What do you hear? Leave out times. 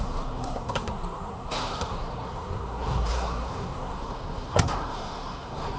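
Car assembly hall noise.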